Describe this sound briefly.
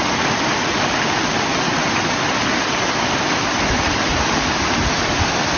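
A small waterfall cascade on a mountain stream, with water pouring and rushing steadily into a rock pool.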